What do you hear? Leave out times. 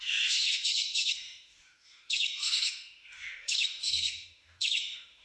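Young budgerigars chirping and chattering in fast, high bouts.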